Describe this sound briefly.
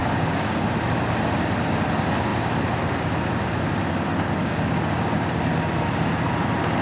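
Kobelco SK350D hydraulic excavator's diesel engine running steadily.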